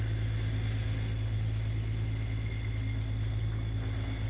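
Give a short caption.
Semi truck's diesel engine idling steadily, a loud, even low hum with no change in speed.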